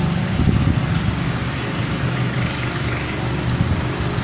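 Steady low mechanical hum with an even hiss over it, holding level without a break.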